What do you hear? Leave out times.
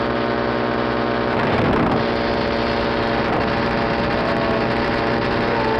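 Radne Raket 120 two-stroke paramotor engine running steadily in flight, with its propeller.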